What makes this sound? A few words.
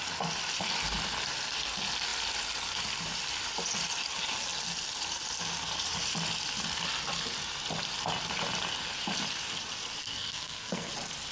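frying food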